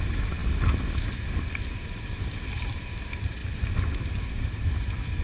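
Wind buffeting an outdoor microphone: a low, steady rumble, with a single sharp knock about half a second in.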